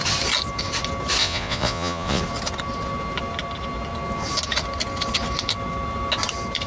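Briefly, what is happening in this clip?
Scattered light clicks and clinks of metal and plastic parts being handled as a new agitator shaft and its retaining clip are fitted into a Maytag orbital washer transmission, over a faint steady tone.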